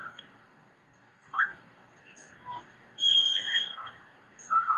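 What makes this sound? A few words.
voices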